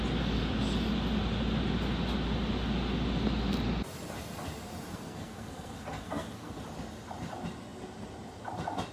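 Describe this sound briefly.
Train running, heard from the passenger area behind the driver's cab: a steady rumble of wheels and running gear.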